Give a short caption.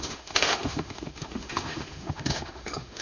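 Irregular knocks, rustling and light metallic clinks of ratchet tie-down straps and loose gear being picked up and moved in a car's rear cargo area.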